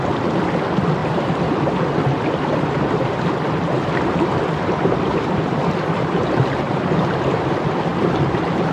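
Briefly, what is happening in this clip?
Shallow stream flowing over rocks, with a steady rush and babble of water.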